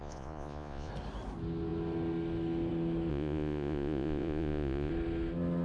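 Mercury outboard motor running at a steady planing speed, with water rushing past the hull. It comes in about one and a half seconds in after a short rushing noise, and its pitch steps up slightly near the end.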